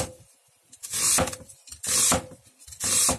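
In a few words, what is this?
knife chopping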